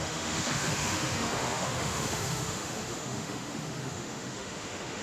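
Night street traffic: a steady hiss of tyres and engines from passing cars and motor scooters. The hum of a vehicle that has just gone by fades in the first moment, and the noise swells again near the end as another vehicle approaches.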